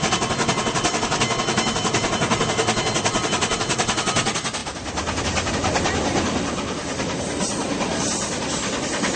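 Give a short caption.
Southern Pacific 4449, a 4-8-4 steam locomotive, approaching with a rapid run of exhaust chuffs that grows steadily louder.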